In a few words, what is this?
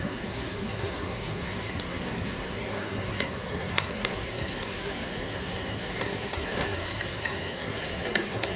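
hand tool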